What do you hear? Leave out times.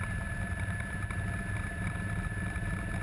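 Airbus AS350 B2 (A-Star) helicopter in flight, heard from inside the cabin: its single turboshaft engine and rotor give a steady high whine over a loud, even low drone.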